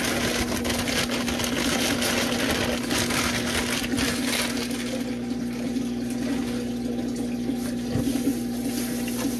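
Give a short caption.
Dry timothy hay crackling and rustling as it is shaken out of its plastic bag.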